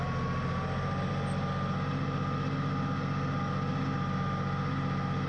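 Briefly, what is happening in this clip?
Farm tractor engine running steadily under load as it pulls a three-point mounted moldboard plow through the soil.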